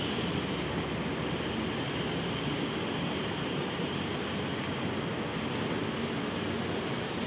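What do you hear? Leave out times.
Steady running noise of an electric metro train and its station platform.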